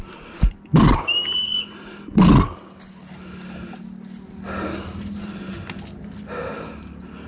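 A hunting-dog whistle blown once, a short steady high note about a second in, signalling the dog on. Around it, a few thumps and two loud rustling bursts of scrub and footsteps on a steep slope, with softer rustling after.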